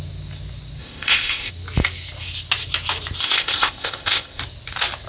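Thin origami paper rustling and crackling as it is folded, creased and opened out by hand, a run of short crisp crackles starting about a second in. A single soft knock about two seconds in.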